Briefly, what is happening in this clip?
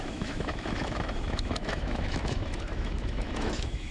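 An electric mountain bike riding fast down dirt singletrack, picked up on an action camera: a loud, steady rush of wind and tyre noise.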